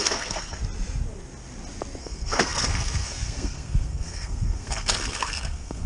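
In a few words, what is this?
fish splash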